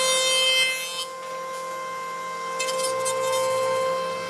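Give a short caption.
An electric power tool's motor running with a steady, high whine.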